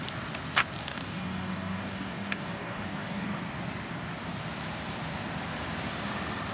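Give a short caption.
A 2003 Mitsubishi Lancer driving slowly away at low speed, giving a steady low engine and road hum.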